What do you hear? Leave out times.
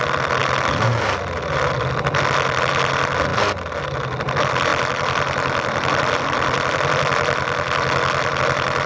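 Suzuki GS500E's air-cooled parallel-twin engine, fitted with an aftermarket exhaust, running at low revs with a couple of brief blips.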